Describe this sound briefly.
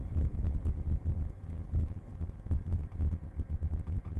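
Cessna 172's four-cylinder piston engine running at low power as the plane rolls out on the runway after landing, heard from inside the cockpit as a loud, uneven low rumble.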